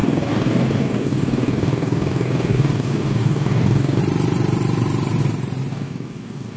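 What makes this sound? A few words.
motor scooter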